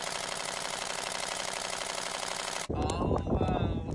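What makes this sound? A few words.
clatter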